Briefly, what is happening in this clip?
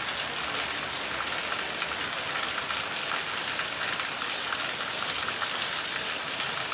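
Heavy rain falling steadily on leaves and ground, a dense, even hiss of drops that neither swells nor fades, with no thunder.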